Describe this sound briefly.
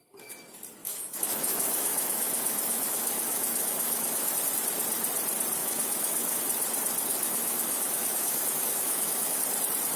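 Multi-head embroidery machine running a test stitch cycle to check its encoder.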